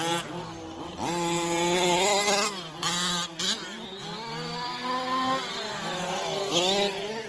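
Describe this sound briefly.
1/5-scale 4WD RC race trucks running laps, their small engines revving up and easing off, several at once and overlapping.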